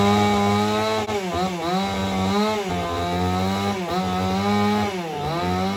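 Chainsaw running at high speed as it cuts through bamboo stems at ground level. Its pitch dips several times under load and recovers.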